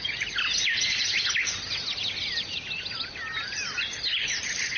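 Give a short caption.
Many birds chirping and calling at once, a dense chorus of short rising and falling chirps.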